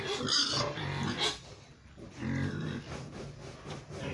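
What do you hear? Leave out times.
A young crossbred gilt (Pietrain × Landrace × Large White) calling in a string of short bursts with brief pauses, some calls sliding up and down in pitch.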